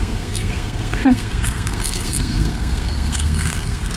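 Outdoor background with a steady low rumble, faint scattered ticks and faint high chirps, and a single short falling voice-like call about a second in.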